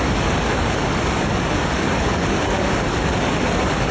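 A large waterfall in heavy flood, its muddy spate pouring down in a steady, loud, unbroken rush of water.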